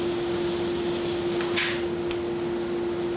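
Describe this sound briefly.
Industrial laser cutting machine running: a steady hum under a continuous hiss.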